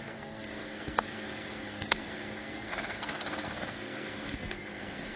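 Metal hive tool prying up the wooden lid of a beehive: a few sharp clicks, then a short run of rapid crackling ticks about halfway through as the lid works loose, over a steady hum of honey bees.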